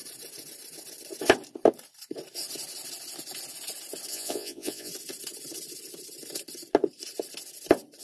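320-grit sandpaper rubbed by hand along a wooden hammer handle: a faint, steady scratchy sanding. A few light knocks break in, a pair about one and a half seconds in and another pair near the end.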